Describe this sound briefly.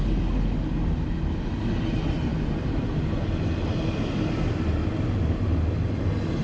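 Double-stack container freight train rolling past at close range: steady rumble and rattle of steel wheels on rail.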